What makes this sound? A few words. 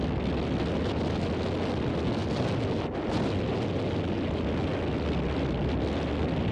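motorcycle engine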